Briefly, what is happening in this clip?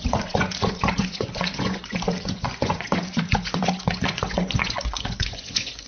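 Pine disinfectant cleaner poured in a thin stream onto sponges sitting in a shallow pool of the liquid, splashing and trickling steadily.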